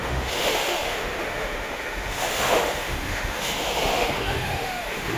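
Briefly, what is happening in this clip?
Waves washing onto a sandy beach in repeated surges, with wind buffeting the microphone.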